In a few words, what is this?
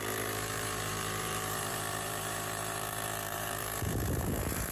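air compressor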